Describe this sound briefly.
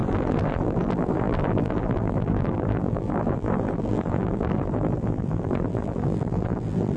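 Wind rushing over the built-in microphone of a camera on a moving motor scooter, with the scooter's engine and the surrounding motorbike traffic underneath; loud and steady throughout.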